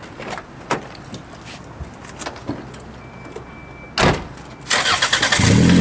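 A few light clicks as a man climbs into a car, then a car door slams shut with one loud knock a little past three and a half seconds in. About a second later the engine cranks and catches, settling into a steady idle.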